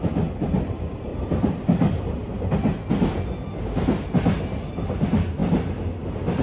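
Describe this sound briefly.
Freight train container wagons running through a station at speed, the wheels clacking over the rail joints in repeated pairs.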